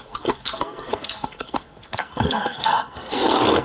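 Close-up wet chewing and mouth clicks, then a loud slurp of rice noodles about three and a half seconds in.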